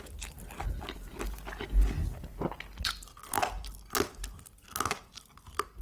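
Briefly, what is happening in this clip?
Close-miked chewing of crispy fried food.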